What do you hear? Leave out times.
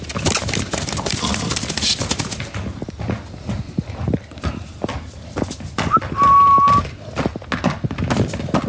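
Hoofbeats of a horse moving at a brisk pace: many quick, irregular hoof strikes throughout.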